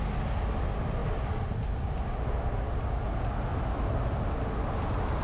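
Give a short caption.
Road noise while travelling along a city road: a steady low rumble of wind and tyres.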